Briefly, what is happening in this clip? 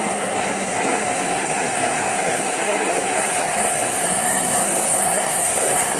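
E5-series Hayabusa Shinkansen pulling out of the station and gathering speed.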